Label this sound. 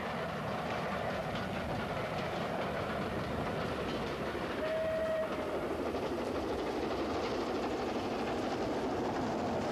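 steam locomotive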